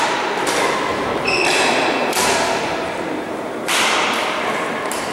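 Badminton rally: rackets strike the shuttlecock several times with sharp, echoing hits, and a brief high squeak about one and a half seconds in, typical of court shoes on a sports-hall floor.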